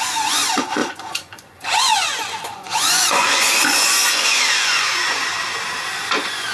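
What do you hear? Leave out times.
Cordless drill driving screws into hardwood, run in four trigger bursts: each time the motor whines up to speed and winds back down.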